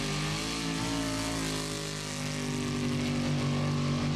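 Formula Offroad sand-drag buggy's engine at full throttle on a drag run, its pitch held high and fairly steady with a slight sag in the middle, then cut off suddenly at the end.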